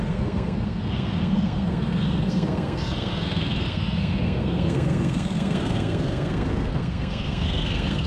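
Rental go-kart engine running steadily under way, heard from the driver's seat as the kart laps the track.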